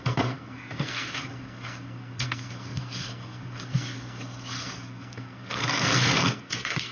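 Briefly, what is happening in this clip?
A taped cardboard parcel being handled and opened by hand: scattered clicks, knocks and rustles of tape and cardboard flaps.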